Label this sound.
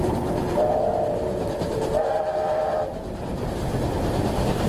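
steam train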